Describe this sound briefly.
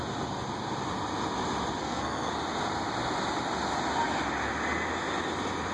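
Fire department ladder truck's diesel engine idling steadily.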